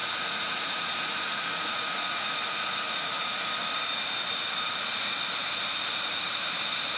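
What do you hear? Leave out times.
F-35B jet engine running with a steady high whine over a hiss and little low rumble.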